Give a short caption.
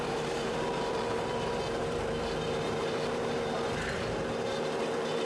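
DoAll C-170 horizontal bandsaw, a 5 HP three-phase machine with hydraulics, running with a steady mechanical hum and a constant mid-pitched tone.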